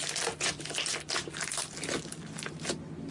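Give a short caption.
Hands squishing slime. Foam-bead slime crackles softly over a low steady hum.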